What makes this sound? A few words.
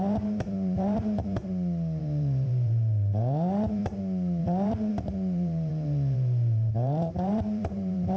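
car exhaust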